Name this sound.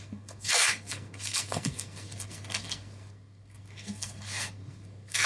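masking tape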